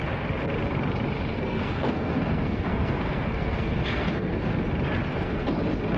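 Steady, loud rumbling noise of an old film recording's soundtrack, with a few faint knocks in it.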